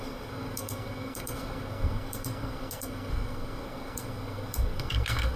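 Computer keyboard keys tapped in scattered single strokes, then a quick run of several keystrokes near the end, over a steady low hum.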